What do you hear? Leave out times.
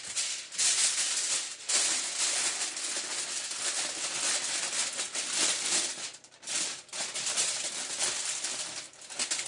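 Aluminium foil crinkling and crackling as hands fold, scrunch and press it tightly into a wrapped parcel. The crackling goes almost without a break, with a few short pauses.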